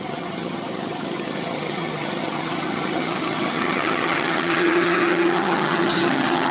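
A motor vehicle passing at a distance: a steady low hum over background noise that grows louder over the last few seconds, with one short sharp click near the end.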